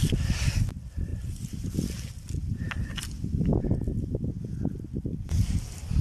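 Loose granite and quartz stones being shifted and picked up by hand on a rubble pile, with a few scrapes and light knocks of stone on stone, over a steady low rumble of handling noise on the phone's microphone.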